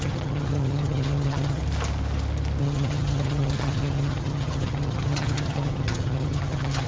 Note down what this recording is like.
transportband kompostiermaschine - wärme ca 50 grad lufttemperatur gefühlte 100 prozent, - soundmap nrw, project: social ambiences/ listen to the people - in & outdoor nearfield recordings